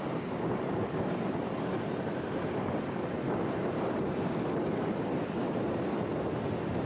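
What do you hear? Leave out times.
Jet engines of a Boeing 787 airliner landing and rolling out on the runway: a loud, steady roar mixed with wind on the microphone.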